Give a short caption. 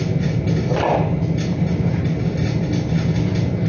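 Hands kneading soft, sticky bread dough on a stone countertop, faint squelching under a steady low hum.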